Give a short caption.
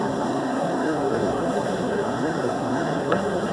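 Steady electrical mains hum with a stack of even tones.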